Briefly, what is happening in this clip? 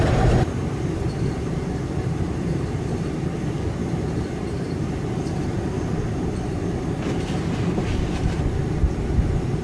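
Steady low rumble of blizzard wind and vehicle road noise, with no distinct events.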